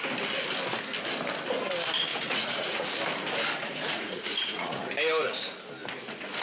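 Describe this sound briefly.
Indistinct murmur of many voices, with scattered knocks.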